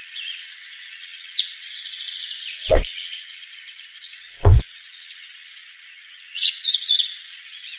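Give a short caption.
Small birds chirping and trilling throughout, broken by about five sharp taps and knocks as small model parts and a tin bucket are set down on a table.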